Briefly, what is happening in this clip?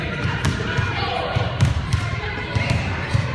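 A basketball bouncing and feet running on a gym's hardwood floor during a children's game, irregular thumps and knocks, with children's voices calling across the hall.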